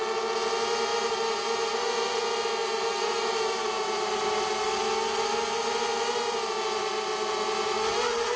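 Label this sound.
drone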